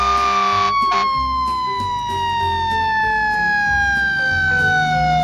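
Fire engine siren held at a steady high pitch, then winding down in one long, slow fall in pitch.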